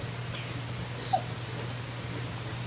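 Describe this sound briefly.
Dog whining: faint high squeaks on and off, with two short falling whimpers.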